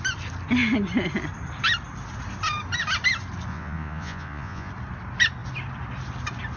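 A dog mouthing a rubber squeaky ball, which gives several short high squeaks at uneven intervals.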